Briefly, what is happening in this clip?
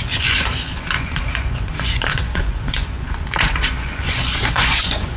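A sheet of paper being folded and creased by hand: soft, scattered crinkles and rustles.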